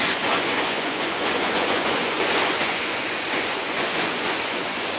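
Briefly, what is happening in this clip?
Floodwater rushing steadily: the Lybid river overflowing its concrete banks and pouring fast across a street.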